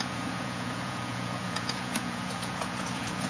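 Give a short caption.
Room tone: a steady low hum with scattered small clicks and ticks at irregular intervals.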